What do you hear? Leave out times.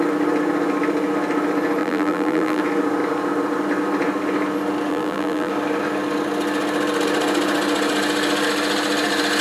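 SK11 SDP-300V benchtop drill press running: the motor hums steadily while a twist bit bores into a wooden board with a rasping cutting noise.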